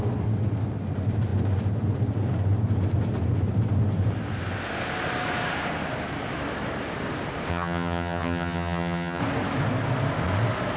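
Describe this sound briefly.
A van's engine running on the road with tyre and traffic noise.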